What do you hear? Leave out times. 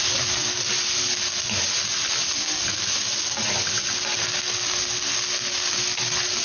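Sliced cabbage, carrot and jicama sizzling in a hot pan as they are stir-fried, with a utensil stirring through them; a steady hiss.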